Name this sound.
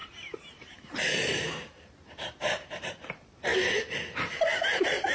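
laughter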